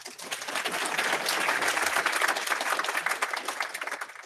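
Audience applauding, many hands clapping at once. It swells over the first second and dies away near the end.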